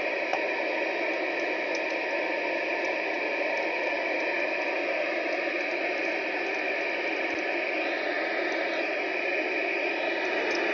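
Icom IC-2100 FM transceiver's speaker giving a steady loud hiss of receiver noise with the squelch open, the no-signal noise that the set had not been producing before its receive IC was replaced; it cuts off shortly before the end.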